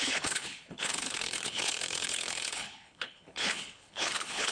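Cordless impact wrench hammering on a tie-rod end nut in several bursts, the longest about a second and a half. The tie-rod ball stud tends to spin with the nut under the impact rather than tighten.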